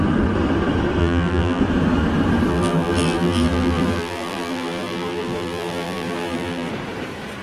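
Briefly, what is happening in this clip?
Electric locomotive hauling passenger coaches past at close range, a steady rumble of the train with wheels clicking over rail joints.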